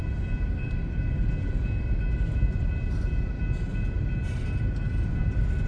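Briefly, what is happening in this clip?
Empty coal train cars rolling past on the rails, a steady heavy rumble with several faint, steady high-pitched tones over it.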